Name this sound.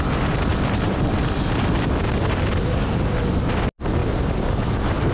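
motorcycle ride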